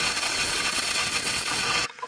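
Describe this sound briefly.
Welding on a steel engine bed.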